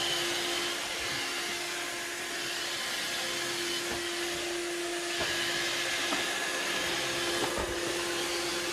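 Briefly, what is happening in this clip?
Roomba robotic vacuum running: a steady motor hum with one constant tone and an even hiss, broken by a few brief faint knocks.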